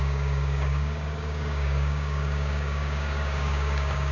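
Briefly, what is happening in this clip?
Caterpillar 931B crawler track loader's diesel engine running steadily while the machine pushes dirt, its note shifting slightly with the load.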